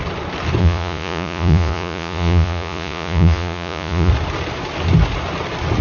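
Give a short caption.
Steady rain falling on a parked car, heard from inside.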